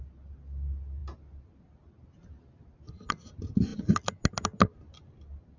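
A quick run of small sharp clicks, about seven within two seconds midway through, over a faint low steady hum.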